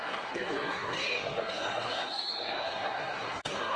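Live basketball game sound in a gymnasium: crowd chatter echoing through the hall, with a ball dribbling and short high sneaker squeaks on the hardwood floor. The sound drops out for an instant near the end.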